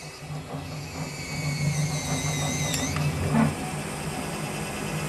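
Small electric motor and gearbox of an RC jet's 3D-printed main landing gear retract extending the leg, whirring steadily with a click about three seconds in. The extension goes fairly smoothly.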